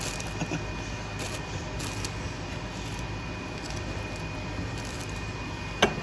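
Table knife scraping softened butter across a slice of rye bread, faint over a steady background hum; near the end, a few sharp knocks and clicks.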